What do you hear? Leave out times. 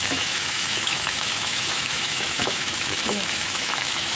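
Chicken, potato and chilli sizzling in a non-stick frying pan while a wooden spatula stirs them, with a few light knocks of the spatula against the pan.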